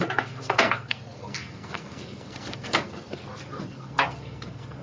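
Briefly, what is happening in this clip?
A flock of domestic hens clucking and calling in a coop, many short irregular calls overlapping, over a steady low hum.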